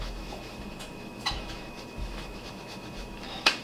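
Parmesan being grated on a flat metal hand grater: quiet scraping, with a few sharp clicks, the loudest near the end.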